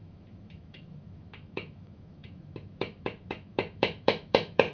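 Light hammer taps on a blade being driven into the sealant seam between the Triumph Daytona 675's aluminium crankcase halves. A few scattered sharp taps come first, then from just past halfway a steady run of about four taps a second, growing louder.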